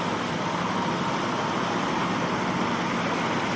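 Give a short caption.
An old army truck's engine running as the truck wades through shallow water and pulls out onto the shore, under a steady rushing of water and surf.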